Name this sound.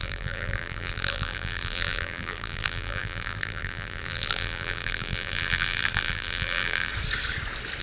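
kayak paddling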